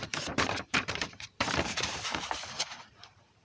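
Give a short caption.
Paper pages of a hand-drawn picture book rustling as they are turned and handled, with a few light clicks.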